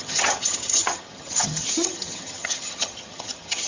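Loose old recipe-book pages rustling and crinkling as they are handled and turned over, in several short rustles.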